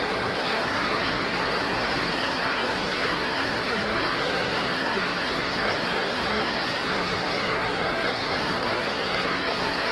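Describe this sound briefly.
Radio-controlled model jet in flight, heard from its onboard camera: a loud, steady rushing roar of its engine and the airflow over the airframe, with no distinct tones and hardly any change in level.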